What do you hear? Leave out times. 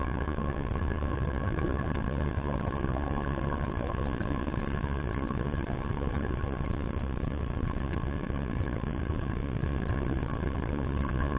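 Steady underwater rumble picked up by a camera in its dive housing, with two faint steady high tones running through it and a few light clicks.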